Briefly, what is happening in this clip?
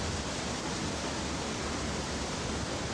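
A steady, even hiss of noise with no distinct events in it.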